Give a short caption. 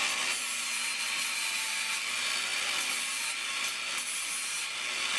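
Cordless angle grinder running with its disc pressed against steel: a continuous grinding hiss with a high motor whine that wavers as the pressure changes, dipping briefly a few times. This is the broken bracket piece being ground ready for re-welding onto the bar.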